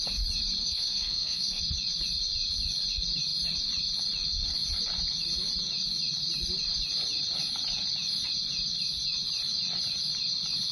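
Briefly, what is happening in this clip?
A steady, high-pitched chorus of night insects trilling, with a faster pulsing layer above it. Faint rustles and a soft knock come from camping gear being handled.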